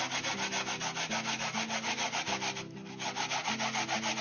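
Peeled raw potato being grated on a hand grater over a plastic catch box, in quick, even back-and-forth rasping strokes, about six a second, with a brief break a little past halfway.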